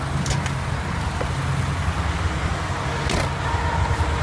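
A car door shut once with a sharp thump about three seconds in, after a faint click near the start, over a steady low outdoor rumble.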